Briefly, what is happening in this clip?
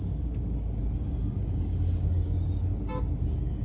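Steady low rumble heard inside a car's cabin while it waits in traffic at a junction.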